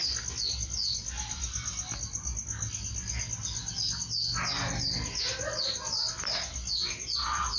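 A small bird chirping over and over in short, falling chirps, about two or three a second, more steadily in the second half. A faint, steady high-pitched whine runs underneath.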